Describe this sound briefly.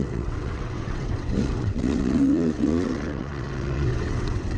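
Yamaha YZ250X two-stroke single-cylinder dirt bike engine under riding load, its pitch rising and falling over and over as the throttle is opened, eased off and the gears are changed.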